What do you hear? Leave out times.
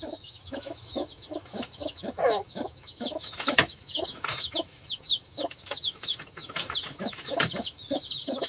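Chickens calling: a dense, continuous stream of short high peeping chirps, with a few lower clucks and scattered soft taps mixed in.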